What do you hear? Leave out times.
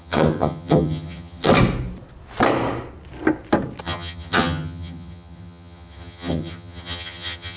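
Irregular knocks and clunks of hand tools and parts being handled during front-end disassembly of a car's suspension.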